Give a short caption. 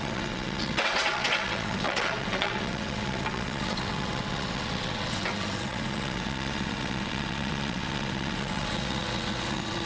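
John Deere 35D mini excavator's diesel engine running steadily under hydraulic load. Its tone shifts several times as the boom, arm and bucket are worked through their full travel, cycling fresh hydraulic oil through the system after an oil and filter change.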